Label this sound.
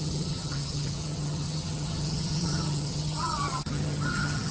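crow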